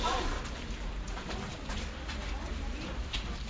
monheim, haus der jugend, jugendliche
mobiltelephon signale, zurufe, schritte
nachmittags
project: :resonanzen - neanderland - social ambiences/ listen to the people - in & outdoor nearfield recordings
18 April 2007